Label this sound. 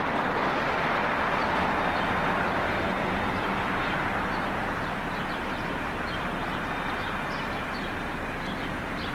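freight train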